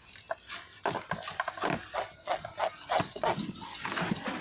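Irregular sharp clicks and snips of scissors and a knife cutting open dead snakes and knocking against a plastic tub. The loudest click comes about three seconds in.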